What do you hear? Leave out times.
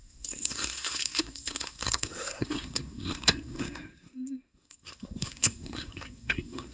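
Close-miked chewing of grilled Hanwoo tomahawk steak: wet mouth sounds and small clicks as mouthfuls of meat are chewed, broken by short pauses between bites.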